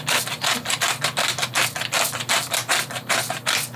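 Hand-twisted pepper mill grinding black peppercorns: a fast, even run of sharp clicks, several a second.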